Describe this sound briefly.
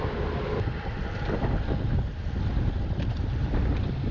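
City road traffic heard from a bicycle riding among cars and buses: engines running and vehicles passing, with steady wind noise on a handlebar-mounted action camera's microphone.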